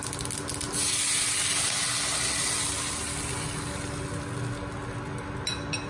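Mustard seeds and spices crackling in hot oil in a steel pan. About half a second in, buttermilk and gram-flour batter is poured onto the hot tempering and a loud sizzling hiss bursts up, then slowly dies down. Two light clinks follow near the end.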